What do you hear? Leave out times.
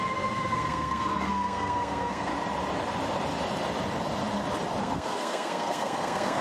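Class 66 diesel locomotive and its container wagons passing close by, wheels rolling on the rails with a steady high whine.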